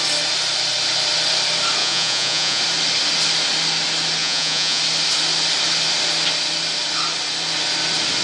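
Woodmaster multi-head CNC mortising machine running, its router spindles cutting mortises into clamped wooden chair parts: a steady, loud cutting noise over a constant motor hum.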